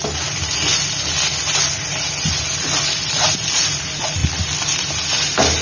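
Khoya sizzling as it roasts in a non-stick frying pan, turned and scraped over and over with a wooden spatula. The sizzle is the ghee the khoya has begun to release, the sign that it is nearly roasted.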